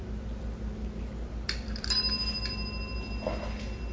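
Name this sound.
service bell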